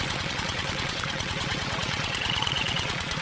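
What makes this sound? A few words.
tractor engine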